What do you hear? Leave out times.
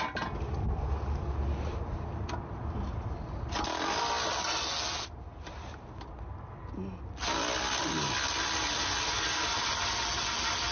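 Cordless impact wrench hammering on the torque converter bolts of a 4L60E transmission, in two bursts.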